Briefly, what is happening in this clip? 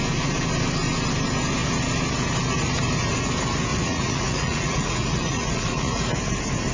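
Car engine idling: a steady low hum under an even hiss.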